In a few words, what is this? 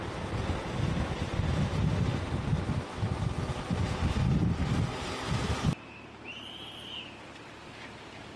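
wind noise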